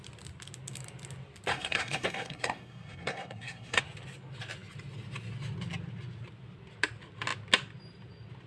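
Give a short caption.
Hands handling a plastic pencil case and its wooden graphite pencils.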